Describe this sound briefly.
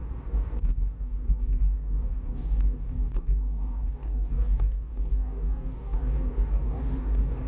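Wind buffeting the microphone of a handlebar-mounted action camera on a moving bicycle, a heavy, uneven rumble mixed with tyre and road noise and a few small knocks from bumps in the pavement.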